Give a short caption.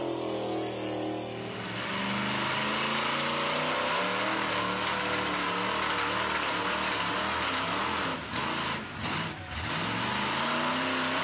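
Mega mud truck engines at high throttle, revving up and down.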